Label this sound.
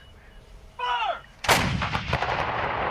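artillery fire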